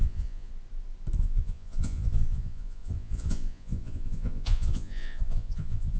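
Typing on a computer keyboard: a quick, irregular run of keystrokes with a brief pause about half a second in.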